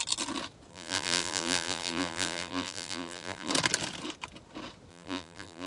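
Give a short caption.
Crunchy chips being bitten and chewed.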